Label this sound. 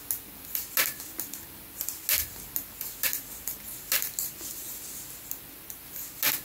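knitting needles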